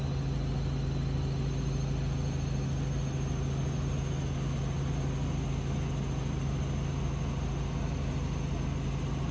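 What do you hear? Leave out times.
Robinson R44 Clipper II helicopter in flight, heard from inside the cabin: the steady drone of its piston engine and rotors with a strong low hum.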